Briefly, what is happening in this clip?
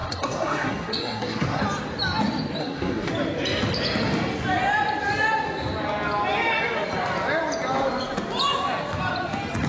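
Basketball being dribbled and bounced on a hardwood gym floor, with voices calling and shouting throughout, all echoing in a large gym.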